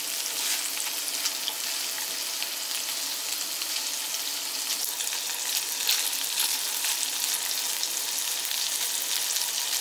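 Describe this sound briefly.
Pieces of salmon sizzling in hot butter and oil in a frying pan, a steady frying hiss.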